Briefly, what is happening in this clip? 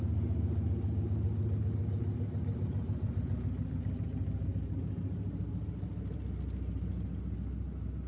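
Spartan Executive's nine-cylinder Pratt & Whitney R-985 Wasp Junior radial engine running at taxi power.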